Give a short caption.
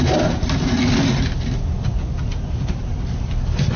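A few scattered knocks and clatters of small household objects being bumped.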